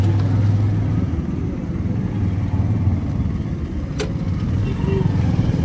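Motorbike engines running slowly in a traffic jam, with a steady low engine hum that fades about two seconds in. A single sharp click about three and a half seconds in.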